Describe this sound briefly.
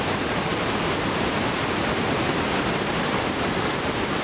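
Iguazu Falls' white water rushing in a loud, steady, even noise.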